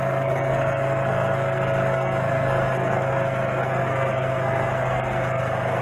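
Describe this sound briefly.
1928 Norton motorcycle's J.A.P. engine running steadily at cruising speed, heard with wind and road noise from the rider's helmet.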